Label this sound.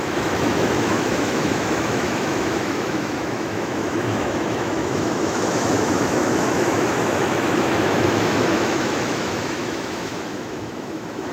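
ocean waves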